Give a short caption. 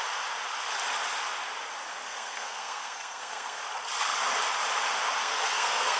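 Sea waves washing up onto a sandy beach in rough weather.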